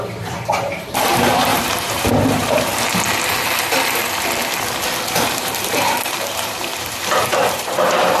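A potato-dough ring deep-frying in hot oil: sizzling starts suddenly about a second in, as the ring goes into the oil, and runs on steadily. There is a soft bump about two and a half seconds in.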